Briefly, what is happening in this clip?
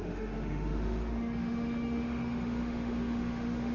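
Interior sound of an Alexander Dennis Dart single-deck bus on the move: steady engine rumble.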